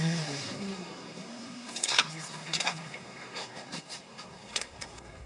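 Wooden board being handled and set on a miter saw table: a few sharp knocks, with a low hum that rises and falls at the start and comes back briefly in the middle.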